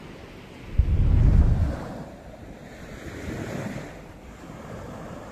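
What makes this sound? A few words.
ocean waves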